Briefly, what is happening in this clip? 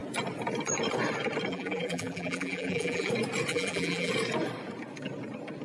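A small machine runs with a whirring hum and fast clicking.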